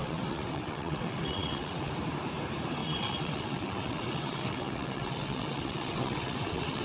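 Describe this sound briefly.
Steady airport apron noise: the even rumble and hiss of jet airliners and ground traffic.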